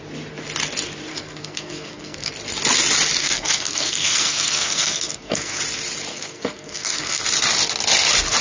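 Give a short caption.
Clear plastic film on diamond painting canvases crinkling as hands handle and smooth the canvases flat.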